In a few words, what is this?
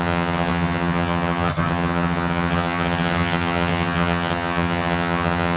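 ambient noise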